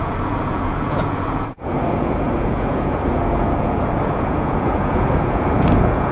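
Steady road and tyre noise of a car driving at speed, heard from inside the cabin through a dashcam microphone. It drops out for a split second about one and a half seconds in, then carries on unchanged.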